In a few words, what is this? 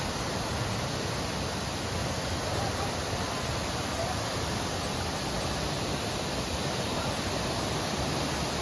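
river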